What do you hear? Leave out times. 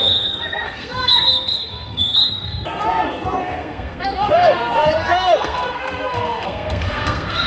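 Basketball bouncing on a gym's hardwood floor during play, with repeated sharp bounces and short high squeaks, amid the voices of players and onlookers.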